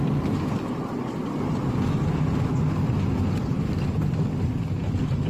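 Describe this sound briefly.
A car driving, heard from inside the cabin.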